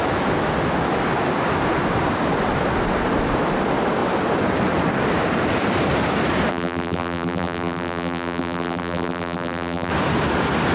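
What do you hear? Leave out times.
Mountain stream rushing over boulders, a steady noise of running water.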